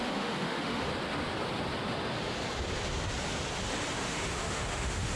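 Tall waterfall plunging into its pool: a steady, even rush of falling water, with low wind rumble on the microphone swelling now and then.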